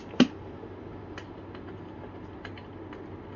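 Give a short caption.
Scattered light clicks and metallic knocks of a stainless steel shield bowl and plastic fuel-filter parts being handled and seated together by hand.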